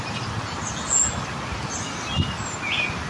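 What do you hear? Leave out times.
Small birds chirping repeatedly over a faint low rumble.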